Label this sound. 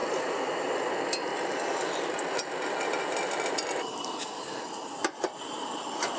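propane burner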